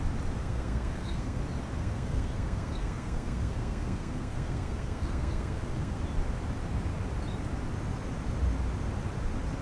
Roche Merveilleuse, Réunion - CHANT DU ZOISEAU-LA-VIERGE
CHANT DU Z'OISEAU-LA-VIERGE terpsiphone de bourbon, ce chant est assez rare, il faut des heures d'enregistrement pour en avoir un
Grand Merci au virus COVID-19 pour avoir permis ce silence pour profiter de ces chants d'oiseaux pas encore totalement disparus, avec l'arrêt du tourisme par hélicoptère!
Saint-Pierre, La Réunion, France, 1 April 2020, 11:42